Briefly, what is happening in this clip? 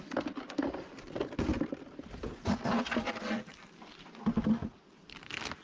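Wooden knocks and thumps as a beehive's roof is lifted off and handled.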